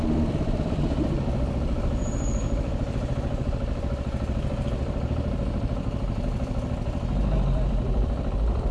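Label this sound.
motorcycle engine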